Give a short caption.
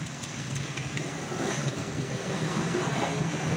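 An engine running steadily, with a low, even hum and a few light metallic clicks.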